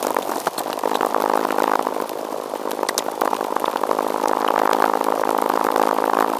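Sped-up sound of a run recorded on a GoPro Hero2 and played fast-forward: footsteps and body movement blur into a steady buzzing hum with rapid ticks.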